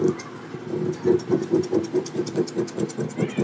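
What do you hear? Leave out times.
Scissors cutting through cotton fabric on a table.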